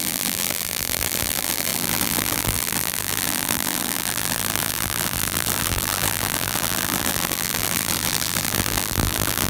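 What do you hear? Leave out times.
Hotsy cold-water pressure washer running steadily: a loud continuous hiss of the turbo nozzle's jet blasting a metal wedge-wire screen, over the pump's steady hum.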